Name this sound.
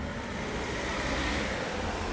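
background noise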